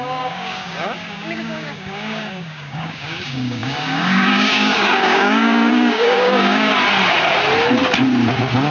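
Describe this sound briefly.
Drift car engine revving up and down under hard driving.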